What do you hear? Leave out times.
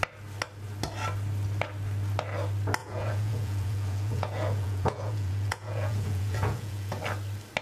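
Diced onion frying in a nonstick wok, sizzling softly while a cooking spoon stirs and scrapes it, with frequent clicks and taps of the spoon against the pan.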